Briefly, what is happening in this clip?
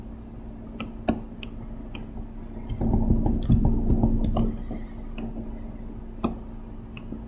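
Irregular clicks and taps from computer input while drawing digitally, with stretches of low rustling or scraping noise in between. A faint steady low hum runs underneath.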